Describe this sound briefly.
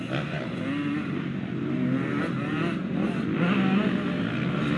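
KTM 85 two-stroke motocross bike ridden hard, its engine revving up and dropping back again and again as the rider shifts through the gears.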